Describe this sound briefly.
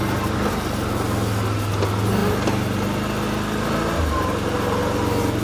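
2013 Can-Am Outlander 500 XT ATV's V-twin engine running along a trail, its pitch shifting with the throttle.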